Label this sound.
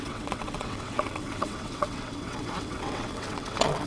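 clicks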